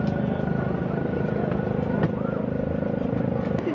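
An engine running steadily with an even low pulsing, a faint voice or two underneath and a single click about two seconds in.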